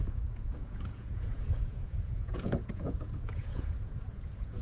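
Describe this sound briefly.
Steady low wind rumble on the microphone, with a series of knocks and thumps from gear being handled in a fishing kayak as a fish goes into the box.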